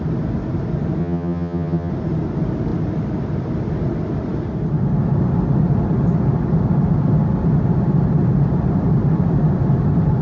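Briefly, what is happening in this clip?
Steady cabin noise of an Airbus A330-300 in cruise: an even, low rumble of airflow and engines with no distinct tones.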